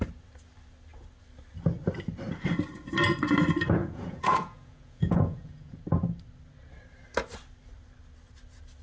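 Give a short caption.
Seitan dough of vital wheat gluten being kneaded, pressed and patted by hand on a wooden cutting board.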